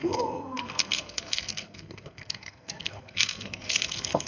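Rapid clicking and clacking of an XMD Volt Square-1 puzzle turned at speed during a solve, in two quick runs with a short lull between them. A brief voice is heard near the start.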